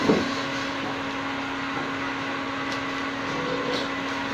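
A steady mechanical hum with one constant low tone, and a brief short sound about a third of a second in.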